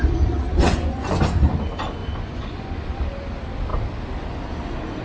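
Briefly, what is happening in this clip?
Hiroden 5100-series low-floor tram moving off along the track: its wheels knock irregularly over rail joints and points above a low running rumble.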